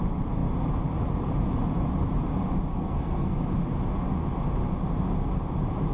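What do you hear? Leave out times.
BMW 420d four-cylinder turbodiesel heard from inside the cabin under hard acceleration at motorway speed, with wind and tyre noise.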